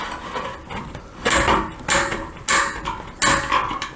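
Hand tin snips cutting sheet steel: a series of about five sharp snips, starting about one and a half seconds in and spaced roughly half a second apart.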